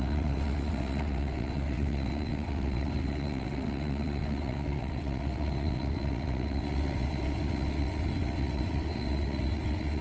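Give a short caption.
Heavy truck's diesel engine running steadily at low revs as the truck crawls slowly through deep mud.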